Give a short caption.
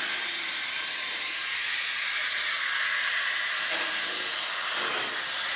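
Corded high-speed rotary tool with a wire-brush attachment running continuously against a rusty steel truck bed rail, a loud hissing whine whose pitch dips and recovers several times as the brush is pressed on and eased off.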